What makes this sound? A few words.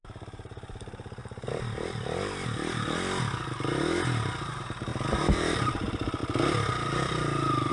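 dirt bike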